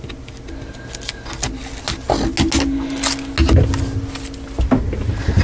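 Scattered small clicks and light taps of a ribbon spool being handled, opened and set down on a table, with a few sharper clicks and a soft knock near the middle. A faint steady hum runs underneath.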